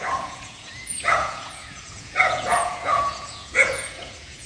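A dog barking several times, each bark short and separate from the next, with faint high bird chirps.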